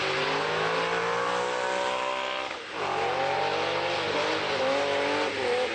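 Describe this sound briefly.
Drift cars' engines revving high and dropping again in repeated swells, with tyre noise from wheelspin and sliding on a wet track.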